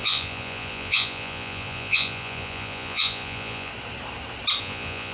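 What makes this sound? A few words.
parrot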